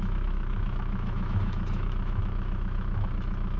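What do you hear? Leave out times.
Volkswagen Beetle's engine running with a steady pulsing note as the car rolls in.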